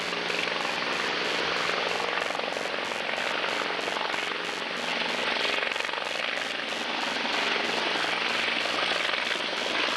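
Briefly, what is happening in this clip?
Helicopter flying in toward the listener, its rotor and engine giving a steady, continuous noise with a low hum underneath.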